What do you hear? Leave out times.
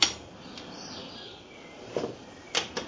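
About six short, sharp metallic clicks in loose pairs as a ratchet-head torque wrench and socket work the connecting-rod cap nuts of a Honda B18 engine, snugging them up in stages.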